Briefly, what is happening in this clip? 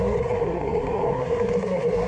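FPV racing quadcopter's brushless motors and propellers whining steadily, the pitch wavering up and down with the throttle, with a rough rush of air underneath.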